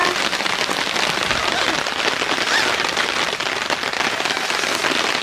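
Steady rain from a summer shower falling without letup, an even wash of drops.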